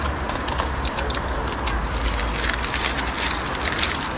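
Outdoor street background noise: a steady low rumble with short clicks and rustles scattered through it.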